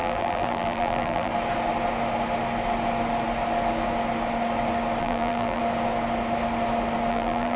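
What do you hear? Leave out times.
A machine running steadily with two held tones over a hum.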